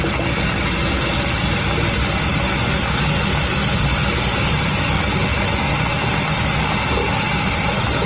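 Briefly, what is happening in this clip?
Bathroom sink tap running steadily, an even hiss of water, while makeup brushes and a sponge are washed by hand under it.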